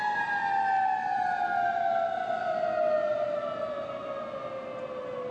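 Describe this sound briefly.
Fire engine siren giving a single wail.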